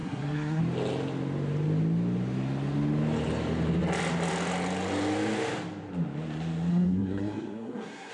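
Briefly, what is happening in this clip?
Car engine accelerating hard, its pitch rising through the revs and dropping back at each gear change several times, heard from inside the car's cabin.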